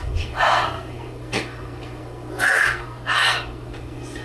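A woman's sharp gasps and breaths, four or five short ones with the loudest a little under three seconds in: pained breathing while waxing her armpit. A brief click comes between them.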